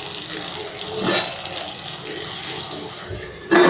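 Thick tomato-and-masala gravy simmering faintly in a steel kadai, a soft bubbling hiss, with one short louder sound near the end.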